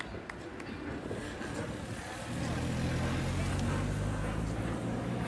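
Road racing bicycles passing close by at speed, with a few sharp clicks over tyre and wind noise. About two and a half seconds in, a steady low hum starts and the sound grows louder.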